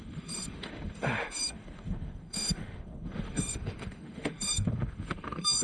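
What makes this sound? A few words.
drone beeper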